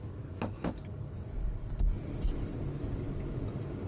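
Metal forks clinking against bowls, four short sharp clicks, with a dull low thump about two seconds in, over a steady low rumble in the background.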